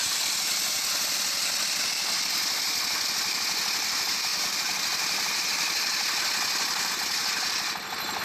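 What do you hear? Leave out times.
Engine-driven home-built circular sawmill running steadily, its belt-driven blade spinning.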